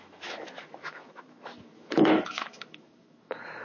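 Hands rustling and clicking against upholstery fabric and foam, with one louder thud about two seconds in. Near the end a cordless drill's motor starts whirring steadily as it begins driving a small self-tapping screw into the edge of the hardboard.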